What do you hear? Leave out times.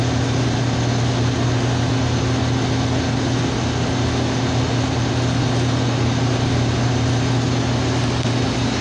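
Steady low machine hum, like a fan or air-conditioning unit running, with a few faint light clicks from the slender sections of a telescopic fishing rod being handled.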